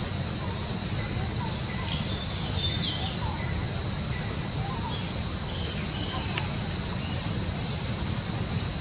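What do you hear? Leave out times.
A steady, high-pitched chorus of forest insects.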